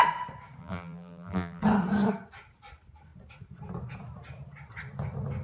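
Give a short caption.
Small long-haired dog barking.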